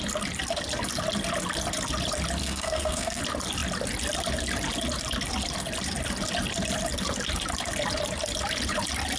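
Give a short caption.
Aquarium water trickling and bubbling steadily, with small splashes and a steady wavering hum underneath.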